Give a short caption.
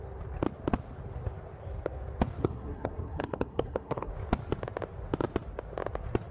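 Aerial firework shells bursting in quick succession, many sharp bangs and crackles overlapping.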